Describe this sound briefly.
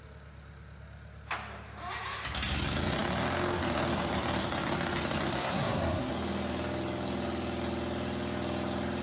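Custom IH Cub Cadet 782 crawler tractor engine.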